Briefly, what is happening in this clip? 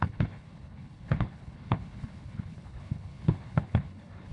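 Aerial fireworks shells bursting, about twenty sharp booms at irregular intervals, several coming in quick pairs or clusters.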